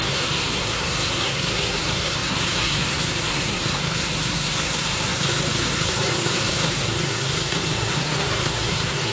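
Wacker Neuson mini excavator's engine running at a steady pitch, with an even hiss over it.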